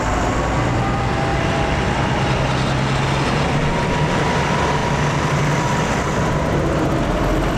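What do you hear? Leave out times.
Tractor diesel engines running as a line of tractors drives past one after another, a continuous low engine rumble with faint whining tones coming and going and a couple of short knocks.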